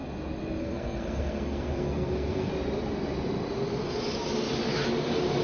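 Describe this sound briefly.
485-series Yamadori train pulling out of the station and gathering speed, its running noise growing steadily louder with a hum slowly rising in pitch.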